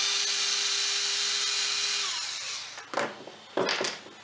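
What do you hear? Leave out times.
Cordless drill-driver backing out the screws that hold a Stihl BR420 blower's crankcase together.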